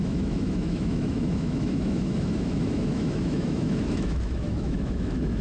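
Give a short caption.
Cabin noise of a Boeing 737-700 heard from a window seat over the wing, its CFM56-7B engines steady on final approach.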